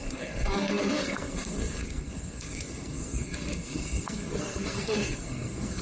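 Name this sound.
insect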